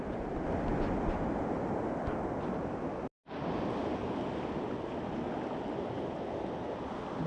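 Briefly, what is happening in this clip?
Fast mountain river rushing over rocks: a steady whitewater rush.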